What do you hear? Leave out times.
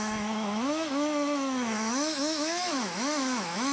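Two-stroke chainsaw idling.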